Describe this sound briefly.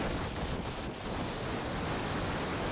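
Storm surf breaking on a rocky shore, with wind buffeting the microphone; a loud, unbroken rush that swells and eases.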